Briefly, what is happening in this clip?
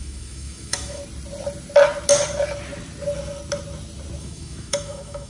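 Metal mesh strainer clinking and scraping against a nonstick frying pan while scooping fried garlic and chili out of the oil.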